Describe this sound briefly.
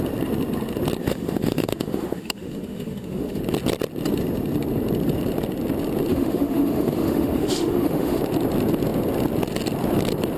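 Mountain bike riding fast down a dirt singletrack: a steady rush of wind buffeting the microphone over tyre noise, with frequent sharp rattles and knocks from the bike over bumps.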